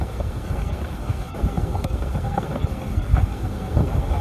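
Wind buffeting the microphone as an uneven low rumble, with a few faint clicks.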